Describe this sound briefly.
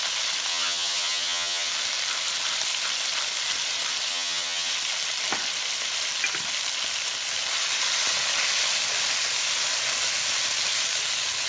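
Sliced chicken sizzling steadily as it fries in a hot wok, stirred with wooden chopsticks, with a few sharp clicks.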